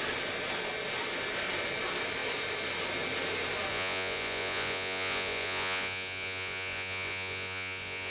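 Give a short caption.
Valve refacing machine running steadily with its grinding wheel and coolant, grinding the face of a Fiat 1200 engine valve: a constant motor hum under a dense hiss and high whine.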